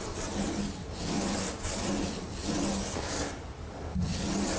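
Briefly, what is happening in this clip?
A small foam paint roller rolling wet bilge paint onto the inside of a dinghy hull: a faint, repeated rubbing hiss with each back-and-forth stroke. There is a short pause.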